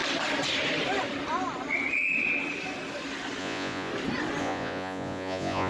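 A referee's whistle blown once, a short high blast about one and a half seconds in that stops play in an ice hockey game. Just before it come a few sharp clacks of puck and sticks. Spectators chatter throughout.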